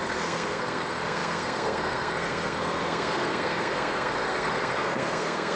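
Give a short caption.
Yamaha FZ6 inline-four motorcycle engine idling and running at walking pace as the bike rolls to a stop: a steady hum under an even hiss. It is heard through a helmet-mounted camera.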